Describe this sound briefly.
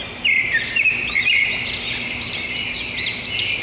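Birds chirping and calling without pause.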